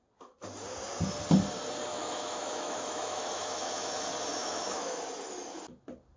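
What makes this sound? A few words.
vacuum cleaner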